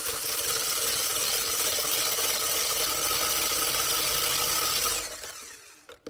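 Electric hand blender with a whisk attachment whipping cream and icing sugar in a plastic beaker: a steady whirring and swishing that stops about five seconds in, once the cream has whipped firm.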